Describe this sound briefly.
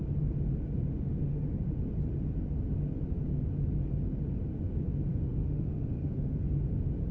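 Airplane engine noise: a steady low drone with a constant low hum in it, holding the same level with no rise or fall.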